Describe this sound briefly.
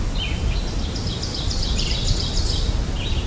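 Songbirds singing in leafy woodland.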